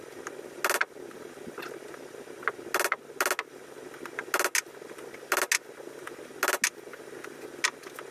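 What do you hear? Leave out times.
Hammer striking a C-frame dimpling tool, setting dimples in the thin aluminium skin of an RV-10 rudder.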